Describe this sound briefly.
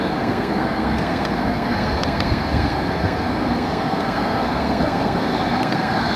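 Bulleid Merchant Navy class steam locomotive 35028 Clan Line drifting slowly in with its train: a steady low rumble that grows slightly louder as it approaches, with a few sharp clicks.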